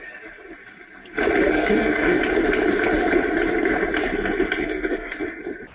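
Audience applauding and cheering, starting about a second in and fading near the end.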